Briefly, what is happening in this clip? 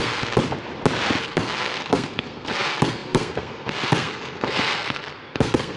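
Fireworks display: aerial shells bursting in a rapid run of sharp bangs, with a steady wash of noise between them.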